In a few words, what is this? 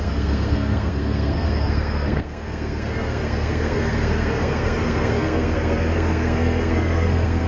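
vehicle engine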